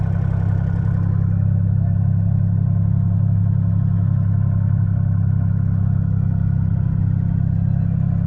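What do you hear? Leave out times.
Ford Dexta 2000's 2.6-litre three-cylinder diesel engine idling steadily.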